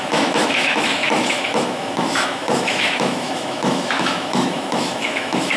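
Stylus writing by hand on an interactive touchscreen board: faint, irregular taps and short scrapes of the pen tip on the screen, about two a second.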